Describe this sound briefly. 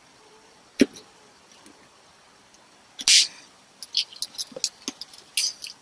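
Panasonic Lumix GH5 camera body handled in gloved hands: scattered sharp clicks and taps as it is turned over and its parts are worked.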